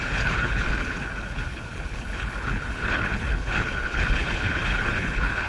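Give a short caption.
Fast river water rushing and splashing around a canoe's hull through a riffle, with wind rumbling on the camera microphone.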